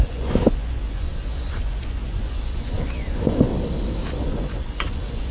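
Insects shrilling together in one steady, high-pitched drone, with a single brief click about four and a half seconds in.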